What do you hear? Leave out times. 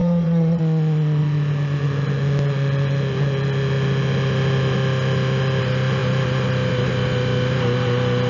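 Formula 1 car's engine heard from the cockpit at moderate revs.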